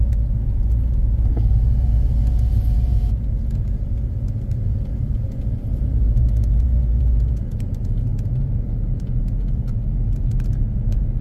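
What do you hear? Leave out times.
A car being driven, heard from inside the cabin: a steady low rumble of engine and road noise.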